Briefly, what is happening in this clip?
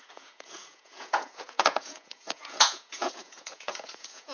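Handling noise of a phone held in the hand: fingers rubbing, scraping and knocking close to its microphone in irregular bursts.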